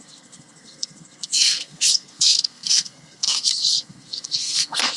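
Book pages rustling and rubbing under the fingers as the open book is handled: a string of short scratchy bursts, with a sharper click about five seconds in.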